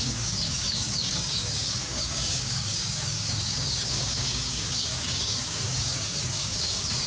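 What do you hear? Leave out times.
Birds chirping, many short, quick downward chirps one after another, over a steady low rumble.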